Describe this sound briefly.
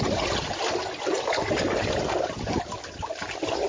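Seawater splashing and trickling around a small wooden fishing boat, uneven rather than steady.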